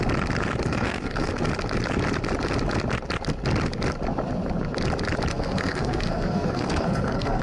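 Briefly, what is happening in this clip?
Wind rushing over the microphone of a cross bike ridden along a dirt singletrack, with steady tyre noise on the dirt and frequent small clicks and rattles from the bike jolting over the bumpy trail.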